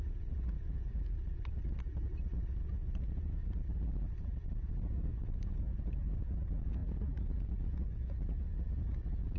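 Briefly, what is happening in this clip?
Heavy rain on an outdoor camera's microphone.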